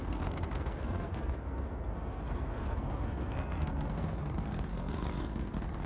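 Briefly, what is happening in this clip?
Antares rocket's first-stage engines heard from the viewing area.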